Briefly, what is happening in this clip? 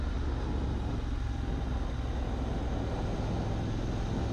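Triumph Scrambler 1200 XE's 1200 cc parallel-twin engine running steadily under way, with wind noise over the microphone.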